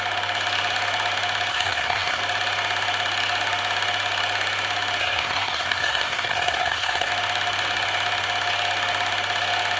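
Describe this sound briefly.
Steady mechanical hum of a running machine, with a constant whir and several fixed tones that never change in level or pitch.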